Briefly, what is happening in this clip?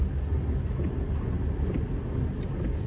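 Tractor-trailer engine and road noise inside the cab while driving: a steady low drone with a few scattered light clicks.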